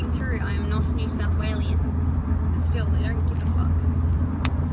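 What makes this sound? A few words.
car interior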